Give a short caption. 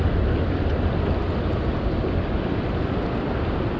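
Shallow mountain creek rushing steadily over rocks.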